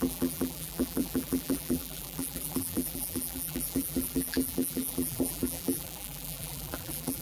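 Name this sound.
coloured pencil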